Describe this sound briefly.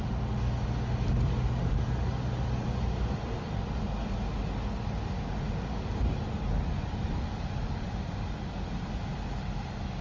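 Car engine and tyre noise heard from inside the cabin while driving slowly.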